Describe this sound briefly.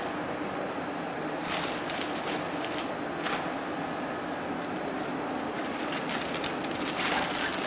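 Clear plastic sealing film rustling and crinkling in irregular bursts as it is pulled and threaded through a tray sealer's rollers, over a steady background hum.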